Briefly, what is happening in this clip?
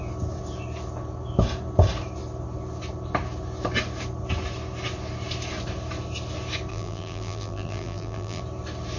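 Wooden spoon stirring stiff pizza dough in a mixing bowl.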